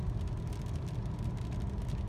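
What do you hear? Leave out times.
Steady road noise inside a moving car's cabin: a low rumble from the tyres on wet pavement, with a faint steady high whine.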